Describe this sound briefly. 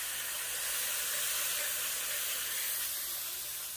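Onion, garlic, curry leaves and turmeric sizzling steadily in hot oil in a wok, just after a drop of water was added.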